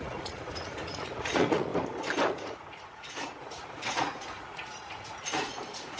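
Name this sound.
stamping press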